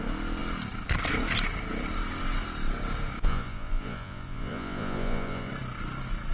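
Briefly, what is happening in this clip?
Enduro dirt bike engine running and revving as the bike picks over a rough rocky trail, with clattering and two sharp knocks.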